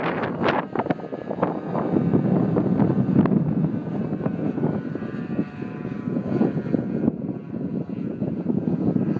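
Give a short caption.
Twin KnB .61 two-stroke glow engines of a large radio-controlled model plane running at a distance overhead, a faint wavering whine under heavy wind buffeting on the microphone.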